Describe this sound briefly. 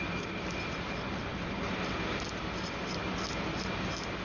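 Kitchen knife scraping the scales off a marbled rockfish on a cutting board: a quick, uneven run of sharp scratchy clicks, over a steady low background hum.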